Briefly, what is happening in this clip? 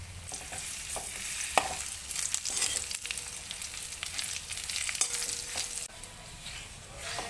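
Dried fruit frying in ghee in a metal kadhai, sizzling as a spatula stirs and scrapes it against the pan.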